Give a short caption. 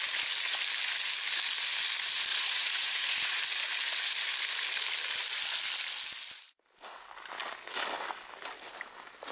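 Pike slices sizzling steadily as they fry in a pan over a campfire.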